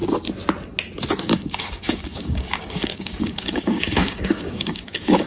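Plastic shrink-wrap on a cardboard card box crinkling and crackling as fingers pick and tear at it, in many small irregular crackles with a sharper crack about four seconds in. The wrap is hard to get open.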